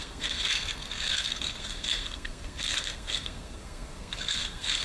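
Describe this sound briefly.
A clear plastic bag crinkling as hands pull it from a small parts box and handle the rubber steering rack boots inside, with some cardboard rustling. It comes in three spells of handling with short pauses between.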